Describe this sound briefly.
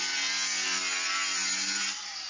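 Cordless angle grinder cutting into thin cement board, a loud steady whine.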